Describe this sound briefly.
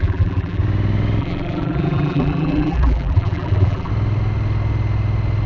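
Triumph Street Twin's 900 cc parallel-twin engine and exhaust heard from the rider's seat.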